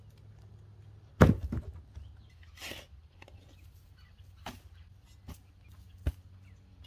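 A dead oak limb cracks loudly and clatters to the ground about a second in. It is followed by scattered knocks and short scraping rushes, the last near the end as a shovelful of dirt is thrown into the ashes of a steel fire ring.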